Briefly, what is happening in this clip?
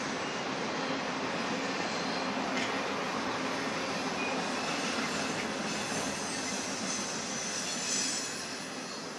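Double-stack container freight train rolling across a railway bridge: a steady rumble of wheels on rail.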